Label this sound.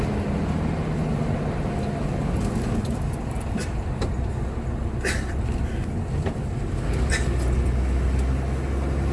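minibus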